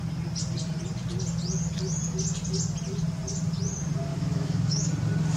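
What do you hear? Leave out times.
Small birds chirping: many short, high, falling chirps in quick irregular succession, over a steady low hum.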